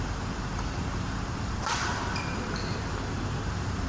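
A single sharp crack of a badminton racket striking a shuttlecock, about two seconds in, over a steady low background hum.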